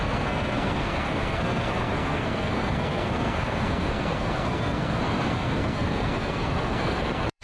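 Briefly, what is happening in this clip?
Steady, loud rush of water falling in a waterfall, with three very brief dropouts.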